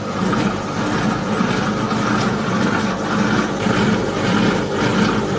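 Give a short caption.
Worn-out washing machine running, its motor humming steadily with a rhythmic churning pulse while water spills from its leaking tub.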